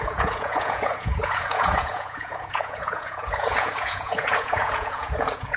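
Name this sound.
fish splashing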